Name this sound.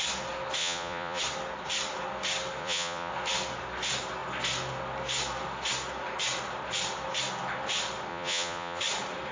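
spray bottle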